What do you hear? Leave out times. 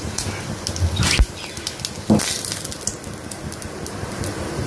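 Mustard seeds and urad dal sizzling and crackling in hot coconut oil for a tempering, with many sharp pops.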